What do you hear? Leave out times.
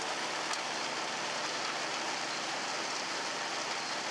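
Forage blower running steadily while chopped corn silage is fed into it from a forage wagon. A continuous rushing hiss of silage being blown up the pipe into the silo sits over a steady machine hum.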